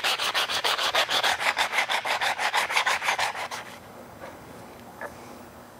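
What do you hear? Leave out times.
Hand sanding with a sandpaper block on a painted wooden centerboard around its freshly drilled pivot hole.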